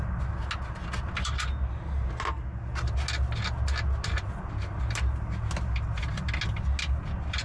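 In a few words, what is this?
ratchet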